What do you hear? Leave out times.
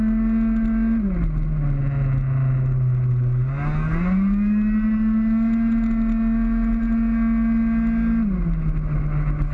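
Racing scooter's small two-stroke engine at full throttle, heard onboard.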